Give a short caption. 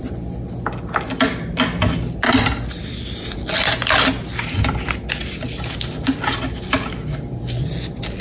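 Paper pieces being handled on a cutting mat: brief rustles and scrapes of card stock with light taps and clicks, coming irregularly.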